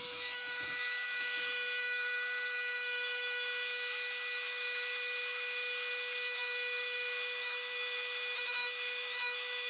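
Dremel rotary tool with a sanding drum running at steady speed, a high even whine. From about six seconds in, short scratchy rasps come in several times as the drum grinds plastic off an LED.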